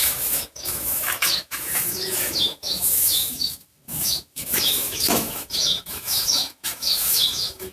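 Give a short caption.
Broom sweeping sawdust across brick paving in quick, uneven swishes, stroke after stroke with short pauses between.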